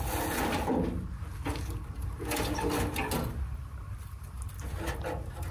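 Dry grass rustling and crackling as handfuls are pushed into a small sheet-metal stove, with a few sharper scrapes and knocks against the stove, and a steady low wind rumble on the microphone.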